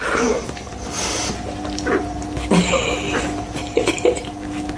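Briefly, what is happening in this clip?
Chihuahua puppy snuffling and making small sounds as it wriggles and mouths at a hand.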